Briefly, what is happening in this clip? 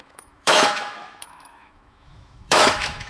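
Six 9mm pistol shots from a Glock 19 with a Radian Ramjet compensator, fired at an uneven pace.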